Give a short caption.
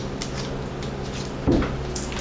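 Milk pouring from a plastic gallon jug and splattering onto a tile floor in two long spells of irregular splashing.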